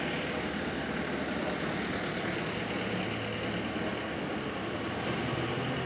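Freight train of covered hopper wagons rolling past on the rails, a steady rumble with a low hum underneath that grows a little near the end.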